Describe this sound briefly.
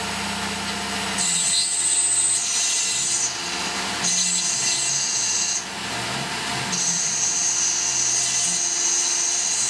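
Tormach PCNC 1100 CNC mill's spindle driving a small end mill through a steel cufflink blank: a steady cutting whine that drops out briefly several times.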